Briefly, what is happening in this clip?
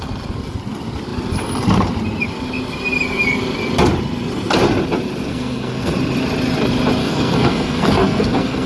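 Side-loading garbage truck's diesel engine running as it pulls up and stands at the kerb, with a dozen or so sharp knocks and clunks from the truck and its bin-lifting arm.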